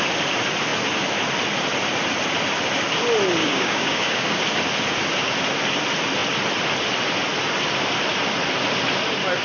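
Heavy rain pouring steadily off a roof edge onto the leaves and paving below, an even hiss of downpour. A short falling tone cuts through it about three seconds in.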